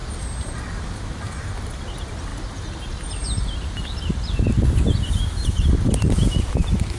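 Small birds chirping and whistling in the background, with low rumbling thumps on the microphone in the second half and a sharp click about six seconds in.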